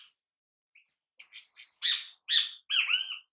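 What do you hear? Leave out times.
Great kiskadee calling.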